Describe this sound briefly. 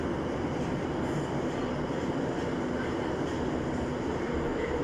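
81-717.5M 'Nomernoy' metro train running past at close range: a steady rumble and rush of wheels on rails.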